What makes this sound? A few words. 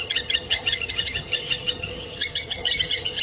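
animal call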